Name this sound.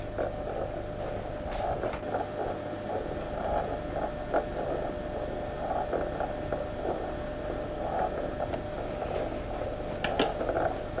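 background hum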